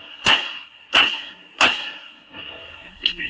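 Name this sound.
pistol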